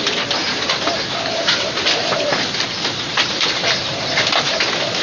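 Doves cooing again and again in short calls, with scattered sharp clicks and knocks in between, one louder knock about four seconds in.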